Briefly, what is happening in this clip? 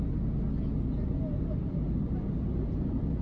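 Steady low rumble inside an airliner cabin during descent: engine and airflow noise heard from a window seat.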